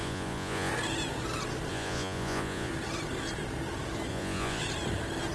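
Wetland birds calling faintly at a distance over a steady low hum, with one louder call that falls steeply in pitch just before the end.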